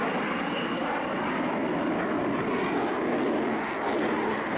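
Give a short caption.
Avro Vulcan's four Bristol Olympus jet engines running loud and steady as the bomber flies past overhead.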